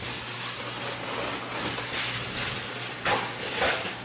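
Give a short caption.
Aluminium foil being crinkled and crimped around the rim of a metal baking pan.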